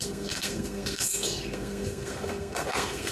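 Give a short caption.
Paqui One Chip Challenge cardboard box and foil chip pouch being handled and opened: a run of crinkles, rustles and sharp clicks.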